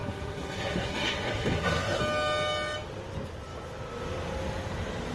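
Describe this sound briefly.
Cat 390F excavator's diesel engine working steadily while the bucket digs blasted limestone.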